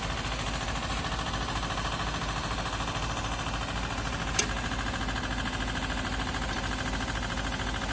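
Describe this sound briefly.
Diesel engine of a Case 648 compact backhoe running steadily with a fast low chugging while the backhoe arm is worked.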